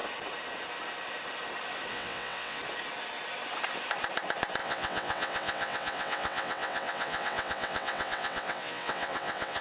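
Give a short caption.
Hand hammer striking red-hot steel on an anvil in quick runs of sharp blows, with pauses between the runs. A steady mechanical hum carries on underneath.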